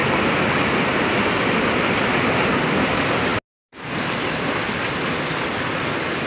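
Steady, dense rush of fast-flowing floodwater. It cuts out completely for a moment just past halfway, then returns a little quieter.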